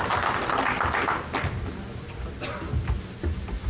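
Scattered audience applause, a short round of handclaps that thins out after about a second and a half, leaving a few stray claps.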